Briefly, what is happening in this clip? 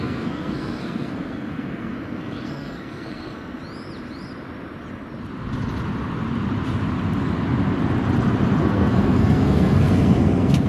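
Small birds chirping over a steady outdoor rushing noise.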